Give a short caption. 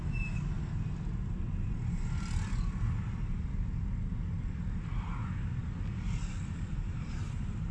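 Steady low rumble of a car driving in town traffic, heard from inside the cabin.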